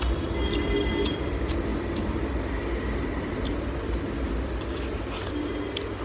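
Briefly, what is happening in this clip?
Eating prawn curry and rice by hand: wet chewing and squishing mouth and finger sounds, with scattered sharp clicks, over a steady low hum.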